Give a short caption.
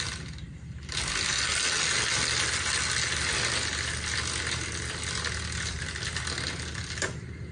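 BMX drivetrain spun by hand on a stand: the chain running over the chainring and rear cog with a soft hissing whir, in two spins.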